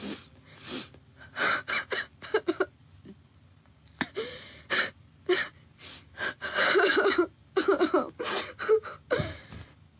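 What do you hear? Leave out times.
A boy sobbing.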